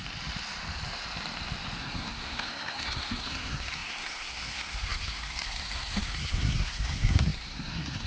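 Vegetables frying in a hot pan, a steady sizzling hiss that dies down about seven seconds in, with occasional low thumps underneath.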